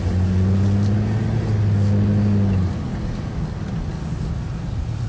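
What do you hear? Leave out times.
Cadillac XLR-V's supercharged 4.4-litre Northstar V8 heard from inside the cabin on a short drive.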